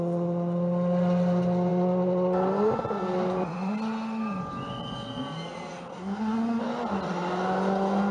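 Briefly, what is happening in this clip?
Rally cars at full speed on a gravel stage, their turbocharged engines rising and falling in pitch through repeated gear changes and throttle lifts. A few short high whistles cut in now and then.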